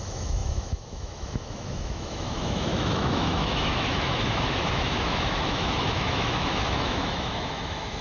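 Taiwan High Speed Rail 700T bullet train passing close at speed: a broad rush of air and wheel-on-rail noise swells about two and a half seconds in, holds for several seconds, then eases slightly as the train pulls away. Wind buffets the microphone at the start.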